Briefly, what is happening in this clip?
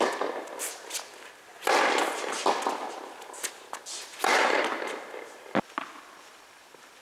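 Tennis ball struck by rackets in an echoing indoor hall.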